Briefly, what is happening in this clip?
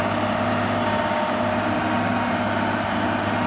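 Komatsu tracked excavator's diesel engine running steadily under working load as it digs, with a steady droning hum.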